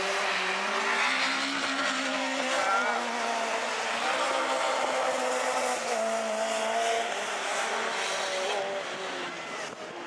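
Rallycross race car engines at full racing effort, several at once, their pitch rising and falling as they rev up and drop back.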